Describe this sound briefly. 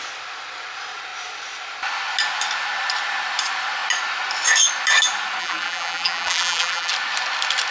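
A metal fork clinking and scraping against a pot and a ceramic bowl as instant noodles are served.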